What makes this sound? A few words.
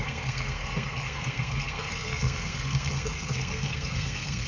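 water tap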